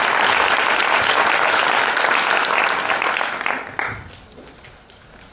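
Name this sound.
applause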